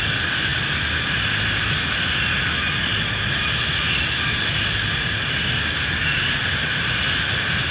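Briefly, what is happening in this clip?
Crickets chirping: a steady, high-pitched trill that pulses continuously, over a faint low rumble.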